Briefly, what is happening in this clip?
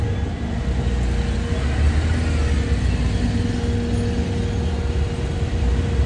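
Busy road traffic: a steady low rumble of passing vehicles, with car horns honking now and then.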